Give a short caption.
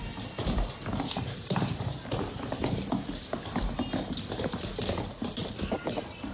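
Vizsla puppies' claws and paws clicking and pattering on a hardwood floor as they scamper and wrestle.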